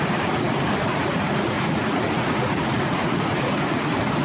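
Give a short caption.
Shallow rocky stream flowing: a steady, even rush of water, with a few faint knocks now and then.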